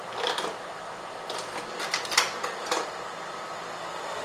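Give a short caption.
1956 Bell & Howell Robomatic slide projector cycling slides.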